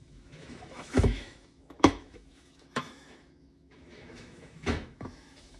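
Scattered knocks and clunks of kitchen utensils being handled while flour is measured out: a metal measuring cup and containers set down and bumped on the counter. The sharpest knock comes about two seconds in.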